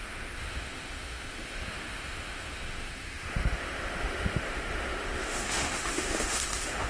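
Steady low wind rumble on the microphone. About halfway in come a couple of low thumps, and near the end irregular crackling rustles of footsteps through leafy woodland undergrowth.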